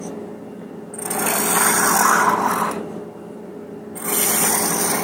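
Felt-tip permanent marker drawing two long lines on construction paper, each stroke a faint scratchy rasp lasting about a second and a half. One comes about a second in and the other near the end.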